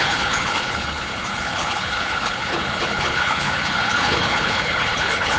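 Resort tram running along a paved path, heard from its back seat: steady engine and road noise while it moves.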